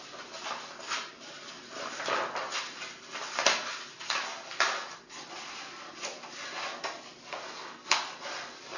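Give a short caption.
A sheet of paper rustling and crinkling as it is folded and rolled into a funnel by hand.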